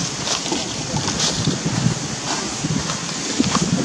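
Outdoor ambience with wind buffeting the microphone as an uneven low rumble, and a few faint ticks.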